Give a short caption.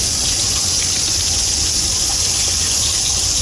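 Steady hiss and splash of water jetting from a keeper's hose onto an elephant.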